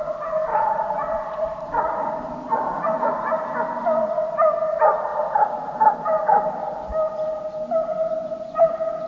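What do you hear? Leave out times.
A pack of deer hounds baying in chorus while running a deer: many overlapping, drawn-out calls that keep on without a break.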